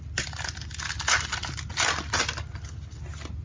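Foil wrapper of a 2016 Panini Certified football card pack being torn open and crinkled by hand. There are several short rips, with a sharp one about half a second in and the loudest about two seconds in, dying away near the end.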